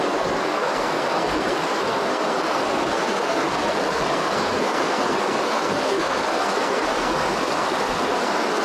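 Shallow river riffle running over rocks: a steady rush of water.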